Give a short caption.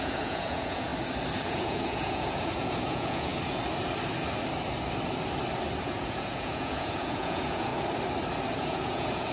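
Jet aircraft engines running on a carrier flight deck.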